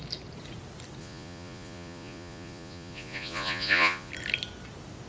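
Milk tea poured from a glass teapot into a glass mug, quiet at first; about three seconds in, as the stream thins and the pour ends, there is a short cluster of drips and light glass clinks.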